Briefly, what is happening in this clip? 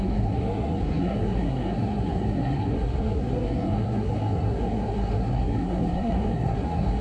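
Small propeller plane's engine and propeller heard from inside the cabin: a loud, steady drone with a constant pitched hum that holds without change.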